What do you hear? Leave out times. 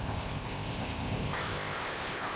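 Outdoor field sound of flooding in a run of short clips: wind buffeting the microphone over rushing water, with cars splashing through standing floodwater.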